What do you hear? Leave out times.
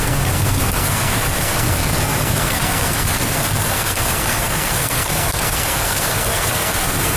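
Steady rain with rolling thunder.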